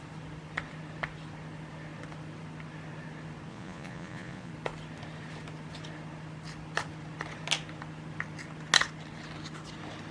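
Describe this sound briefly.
Small cardboard box being pried and peeled open by hand.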